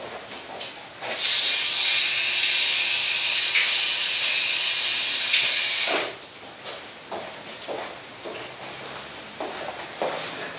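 Running tap water for about five seconds, a steady hiss that starts about a second in and stops abruptly, as slip is rinsed off a hand.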